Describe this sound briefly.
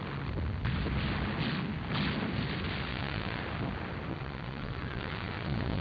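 Battle sound of shell explosions and artillery fire.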